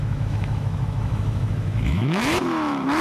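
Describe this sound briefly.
A car engine idling with a low, steady rumble.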